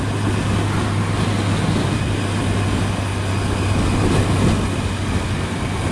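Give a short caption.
A motorcycle riding along at steady speed: a constant low engine hum with road and wind noise.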